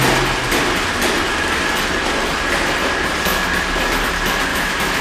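Unitree Aliengo quadruped robot walking: its joint motors give a steady whine over a broad mechanical hum, with its feet tapping the floor irregularly.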